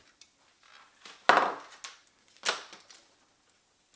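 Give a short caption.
Small screwdriver working screws on a cassette-deck tape mechanism, with faint small clicks and ticks.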